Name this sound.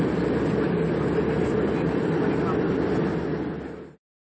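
airplane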